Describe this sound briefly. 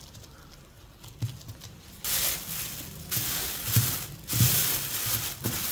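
Plastic-gloved hands kneading and dividing bread dough on a silicone baking mat, with faint rustling and a few soft thumps as the dough is pressed and pulled apart.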